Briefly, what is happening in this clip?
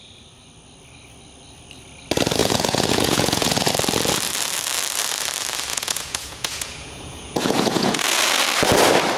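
Texas Outlaw "Men of Steel" 194-shot, 500-gram multishot fireworks cake firing.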